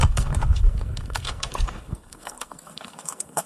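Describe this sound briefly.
Gunshots fired at close range in irregular strings, some rapid, some spaced.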